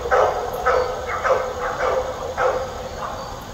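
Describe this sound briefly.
Animal calls: short pitched calls repeated in quick bouts.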